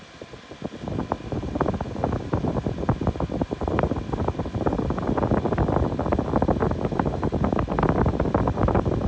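Air blown from a Whirlpool PACW9COL portable air conditioner's outlet buffeting the microphone: loud, gusty wind noise that sets in about half a second in, over the unit's steady fan hum.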